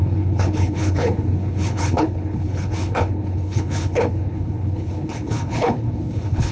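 Knife chopping on a cutting board: a firm stroke roughly once a second, with lighter taps in between.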